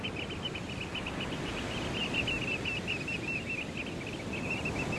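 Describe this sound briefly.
Surf washing on a shore.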